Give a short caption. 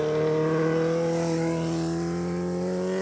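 Sport motorcycle engine passing close and accelerating, its note climbing slowly and steadily as it gets louder.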